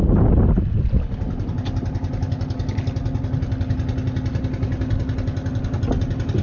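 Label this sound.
boat engine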